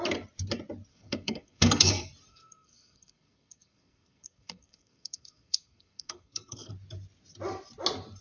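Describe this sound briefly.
Screwdriver driving screws through a metal angle bracket into chipboard: irregular short clicks, scrapes and creaks of the tool, screw and bracket.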